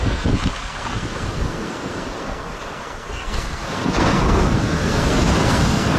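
Surf washing onto a beach, with wind buffeting the microphone; a louder wash of surf comes about four seconds in.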